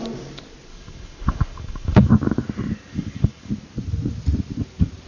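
Irregular run of soft clicks and knocks on a laptop keyboard as keys are pressed, with one sharper click about two seconds in.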